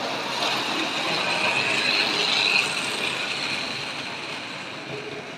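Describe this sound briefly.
Vintage Tri-ang OO gauge model locomotive pulling coaches: its electric motor whirring and its wheels rattling along the track.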